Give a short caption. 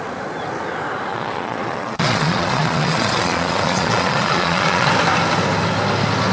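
Distant jet noise of an Airbus A340 on the runway.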